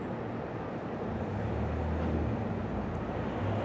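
Steady background rumble and hiss, with the low rumble swelling briefly in the middle.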